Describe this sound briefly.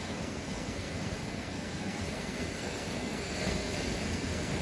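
Rough sea surf breaking and washing over a rocky granite shore.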